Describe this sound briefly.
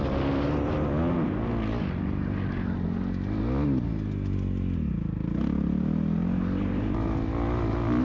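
Kawasaki KX250F motocross bike's single-cylinder four-stroke engine being ridden hard, its pitch rising and falling over and over as the throttle is opened and chopped.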